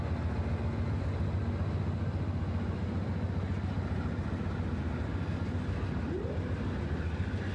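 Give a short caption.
Loaded coal train rolling past close by: steady rumble and clatter of steel wheels on the rails.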